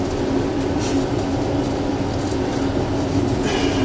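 Room tone: a steady low hum with a faint high-pitched whine.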